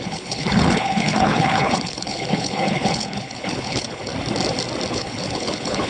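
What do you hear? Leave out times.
A road racing bicycle riding in a pack, heard through its handlebar-mounted camera: a continuous rapid mechanical whirring and rattling of the drivetrain and wheels, with road and wind noise under a steady hum.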